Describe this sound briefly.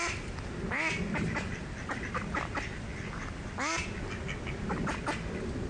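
Female mallard quacking.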